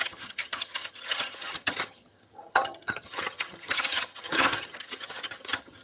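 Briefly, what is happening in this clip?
Knife blade scraping and prying old plywood that has rotted almost to dust off a wooden board, the brittle veneer crackling and tearing away in quick irregular strokes, with a couple of short pauses.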